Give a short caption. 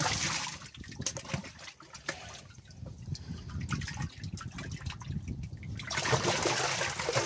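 Water sloshing and splashing in a Triton bass boat's livewell as an arm reaches deep into it to catch a bass.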